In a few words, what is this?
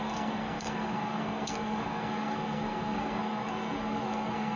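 3D print supports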